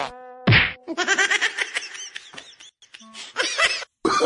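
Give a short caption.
Buzzy, wavering growls and whines from a small dog and a cat play-fighting.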